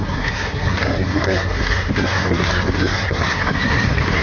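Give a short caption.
Kayak under way on calm water: a steady low hum and wash, with wind on the microphone.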